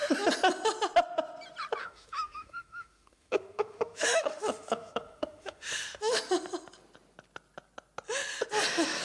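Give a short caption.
Hearty, prolonged laughter coming in repeated fits of quick pulses with breathy gasps between them.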